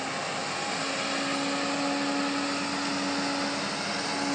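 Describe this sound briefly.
Tracked Cat tree-felling machine at work.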